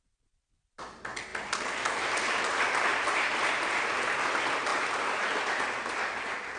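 Applause from a crowd, starting suddenly about half a second in and fading away near the end.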